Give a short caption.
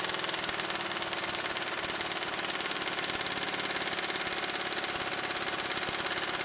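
Impact wrench hammering without a break through a thin-wall deep lug nut socket on a torque dyno.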